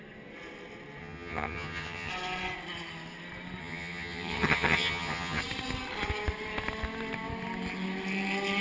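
Race car engines on the circuit, several engine notes rising and falling as the cars accelerate and change gear, getting louder toward the end. A few sharp clicks sound about halfway through.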